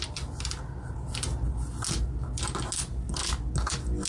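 Domino tiles clicking and clacking against each other and the tabletop as they are slid around and picked out by hand: irregular clicks, the sharpest about two seconds in.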